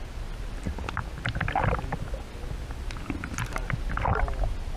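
Muffled low rumble of sea water heard through an underwater camera housing, with a few dull knocks and short sloshing swells.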